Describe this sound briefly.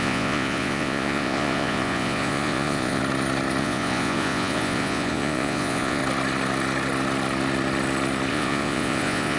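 Westland Wasp HAS Mk.1 helicopter running on the ground with its main rotor turning. Its Rolls-Royce Nimbus turboshaft gives a steady, unchanging whine over the rotor noise.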